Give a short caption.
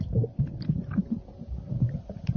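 Muffled underwater sound picked up by a phone in a waterproof case plunged into a swimming pool.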